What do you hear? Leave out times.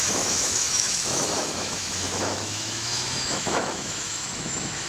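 Road traffic on a busy multi-lane avenue: cars and buses passing in a steady wash of tyre and engine noise.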